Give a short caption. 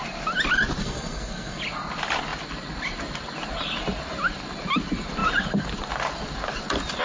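A flock of mynas feeding at a bird table, calling.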